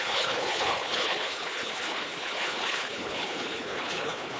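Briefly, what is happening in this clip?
Airbus A400M's four TP400 turboprop engines and eight-bladed propellers as the transport passes low overhead on landing approach: a loud drone with a steady high whine.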